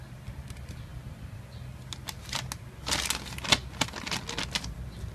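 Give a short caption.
Irregular light clicks and metallic clinks from tools and small engine parts being handled on a workbench, over a steady low hum.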